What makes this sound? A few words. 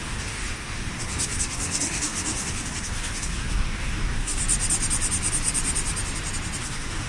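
marker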